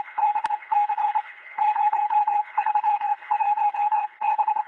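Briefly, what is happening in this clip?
Morse code: a single beeping tone keyed rapidly on and off in short and long beeps over a steady hiss, like CW heard through a radio.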